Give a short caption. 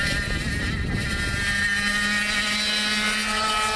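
100cc two-stroke kart engine running at high revs as the kart laps the track, its pitch rising and falling through the corners.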